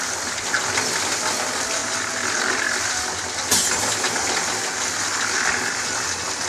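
Portable drum concrete mixer running steadily: a low machine hum under a noisy hiss, with one sharp knock a little under three and a half seconds in.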